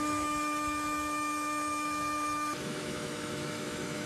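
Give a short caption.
CNC router spindle whining steadily with a stack of steady tones while a 1/8-inch compression bit cuts Baltic birch plywood.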